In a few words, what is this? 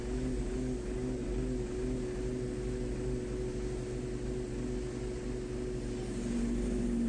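crane engine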